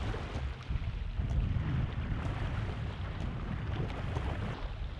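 Wind buffeting the microphone in gusts, over the hiss of small waves lapping at the shoreline.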